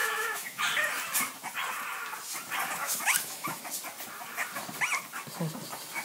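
A litter of Cavalier King Charles Spaniel puppies whimpering: a string of short, high-pitched cries that slide up and down in pitch, loudest at the start.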